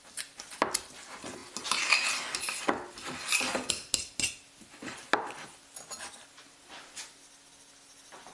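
Metal fork scraping and clinking against a ceramic plate while mashing and stirring a stiff egg-yolk biscuit dough, in quick irregular strokes. The strokes die away about five and a half seconds in.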